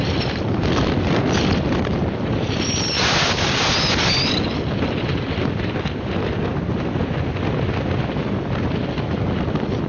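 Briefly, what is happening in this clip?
Wind buffeting the microphone of a phone held out of a moving vehicle's window, over the rumble of the vehicle driving on a desert sand track.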